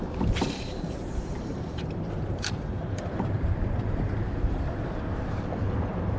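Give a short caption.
Low rumble of wind on the microphone and water along the hull of a moving fishing kayak, with a few sharp clicks and knocks.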